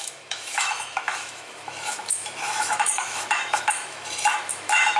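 A kitchen utensil scraping and knocking against a frying pan as a fried onion-and-lentil tempering is scraped out into a steel bowl of flour, in a string of irregular scrapes and clinks.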